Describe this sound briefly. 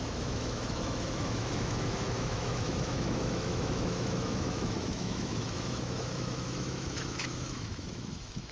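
A vehicle driving through floodwater.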